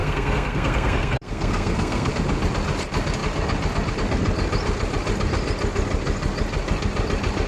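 Motorcycle engines running through floodwater, with water splashing, a steady dense pulsing; the sound drops out briefly about one and a half seconds in and comes straight back.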